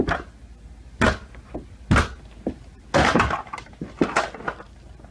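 A metal desk lamp thrown into a row of paper bags on a carpeted floor and then handled: a string of separate knocks and paper crunches, the loudest about a second in.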